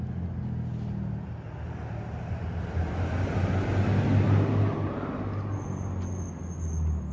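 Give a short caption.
A motor vehicle passing.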